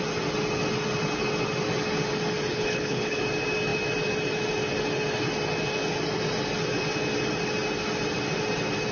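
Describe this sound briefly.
Military jet engine running steadily at taxi power: a loud, even rush with a steady hum and a high whine over it.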